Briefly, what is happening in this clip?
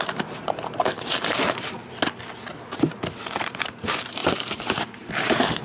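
Hands opening a trading-card box and handling its foil-wrapped card packs: crinkling wrappers, cardboard and packaging handled.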